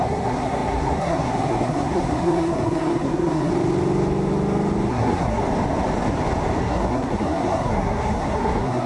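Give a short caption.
Heavy wind and road rumble on an exterior car-mounted camera as a Corvette's V8 drives a winding road. The engine note rises in pitch a few times under acceleration, each rise breaking off sharply at a shift or lift.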